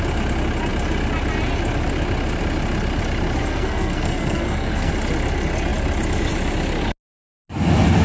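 Maxxi NDR 102L rice combine harvester running steadily close by. Near the end the sound breaks off for about half a second and comes back louder and deeper.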